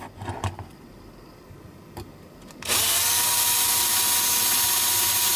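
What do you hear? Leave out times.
Cordless drill drilling out the rivets of a die-cast model car's baseplate: three separate runs of a steady motor whine, the last one the longest, each spinning up and winding down. Small clicks and knocks from handling the part come between the runs.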